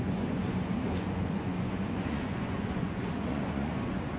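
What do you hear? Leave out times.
Steady low hum of heavy truck engines running, over the continuous noise of city street traffic.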